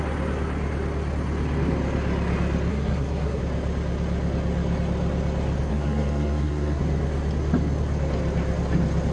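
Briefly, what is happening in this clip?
John Deere 450 crawler loader's engine running steadily while its backhoe hydraulics are worked.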